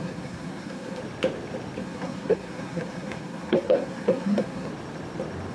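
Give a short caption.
Spatula stirring and scraping thick flaxseed gel in a plastic jug.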